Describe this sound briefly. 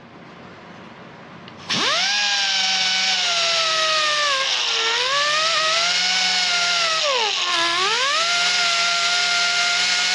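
Right-angle air sander with a sanding disc grinding the head off a steel rivet on a vent-window frame: a loud high whine whose pitch dips again and again as the disc is pressed into the rivet.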